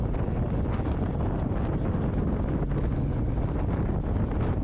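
Steady wind noise on the microphone from riding a Royal Enfield Meteor 350 at cruising speed, with the motorcycle's single-cylinder engine running underneath.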